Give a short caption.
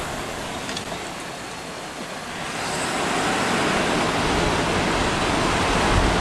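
Pickup truck driving slowly.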